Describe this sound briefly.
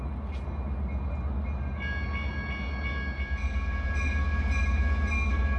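A train sounds its horn in the grade-crossing pattern: two long blasts, a short one.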